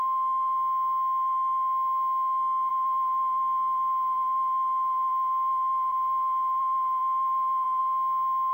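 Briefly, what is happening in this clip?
Videotape line-up tone: a single steady test tone that runs unbroken under the colour bars, at one constant loudness.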